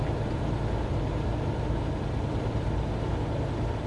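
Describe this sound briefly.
Semi-truck cruising at highway speed, heard from inside the cab: a steady low drone of engine and road noise.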